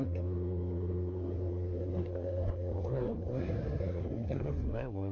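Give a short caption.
Honda CBR1000RR's inline-four engine running at low revs as the bike rolls slowly. Its pitch mostly holds steady.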